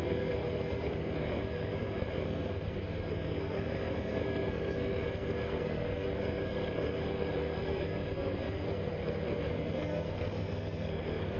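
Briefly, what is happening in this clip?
Magni M24 Orion gyroplane in cruise flight, heard from inside its enclosed cockpit: the engine and propeller make a loud, steady drone.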